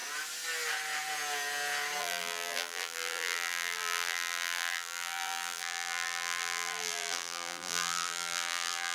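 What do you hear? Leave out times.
Makita corded jigsaw cutting through a wooden board, its motor running under load with a wavering pitch and the blade rasping through the wood.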